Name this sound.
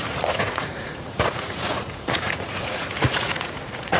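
footsteps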